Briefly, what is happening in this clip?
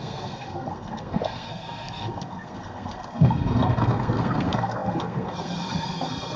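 Scuba diver breathing through a regulator underwater.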